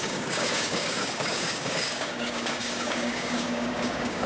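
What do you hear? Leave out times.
CSX diesel locomotive passing close by, its engine running and its steel wheels clacking over rail joints and the diamond crossing.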